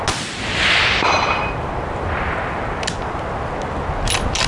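Suppressed Mauser M18 Fenris bolt-action rifle in 6.5 Creedmoor fired once: a single sharp crack followed by a rolling echo and a short ring about a second later. Then the bolt clicks as it is worked, near the end.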